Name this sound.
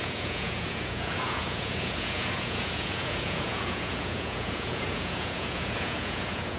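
background noise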